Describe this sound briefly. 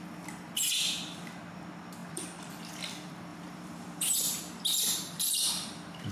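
Newborn baby monkey crying in short, shrill squeals.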